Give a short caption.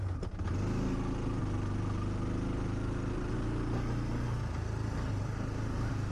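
Engine of an off-road trail vehicle under way, its pitch rising and falling with the throttle.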